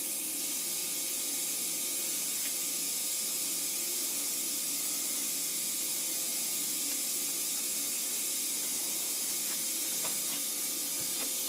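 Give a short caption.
Steady faint hiss with a low hum of shop background noise, with a few faint light clicks as small metal parts are handled.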